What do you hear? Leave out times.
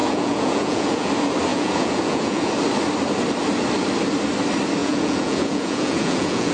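Shin-Keisei 500-series electric train with nose-suspended traction motors running, heard from the cab as a steady heavy motor and gear noise.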